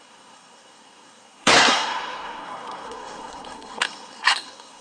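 A single loud shot from a Marlin 1895 Guide Gun lever-action rifle in .45-70 about one and a half seconds in, with a long echoing tail. It is followed by a few sharp metallic clacks as the lever is worked to eject the spent case and chamber the next round.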